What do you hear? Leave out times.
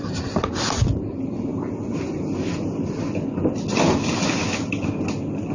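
Several sharp knocks and clatters of kitchen handling at irregular intervals, over quiet rustling.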